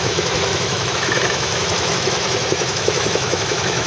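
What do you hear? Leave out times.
Small sailing boat's motor running flat out against a strong incoming tide, a steady engine drone with no let-up.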